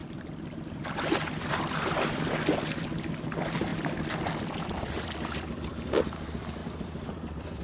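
Water splashing beside an inflatable boat as a hooked lenok thrashes at the surface on the line, loudest between about one and five seconds in, over steady wind and river noise.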